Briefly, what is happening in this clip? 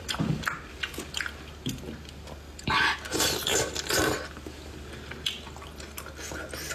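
Close-miked wet chewing, slurping and lip smacking of chewy lamb intestines in chili oil, coming in clusters of bites with quieter pauses between.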